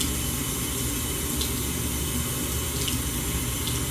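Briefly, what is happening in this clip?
Bathroom sink faucet running a thin stream of water into the basin, a steady splashing hiss.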